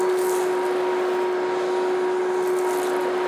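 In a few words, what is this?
vacuum cleaner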